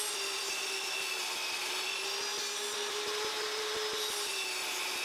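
Benchtop table saw running at a steady pitch while its blade cuts a short wooden offcut.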